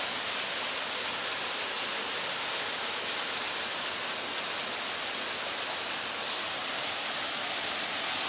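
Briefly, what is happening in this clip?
Rushing water of a mountain-brook waterfall cascading over rock slabs.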